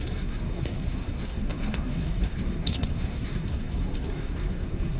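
Light metal clinks and ticks of clutch pressure-plate bolts being handled and the pressure plate being positioned on the flywheel, a few sharp ones spread through, over a steady low hum.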